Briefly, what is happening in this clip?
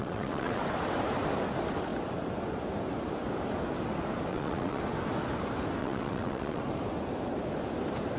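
Sea waves washing and splashing, with wind rumbling on the microphone.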